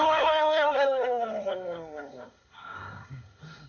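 A person's voice: one long drawn-out exclamation lasting about two and a half seconds, wavering at first and then slowly falling in pitch, followed by a shorter, fainter vocal sound.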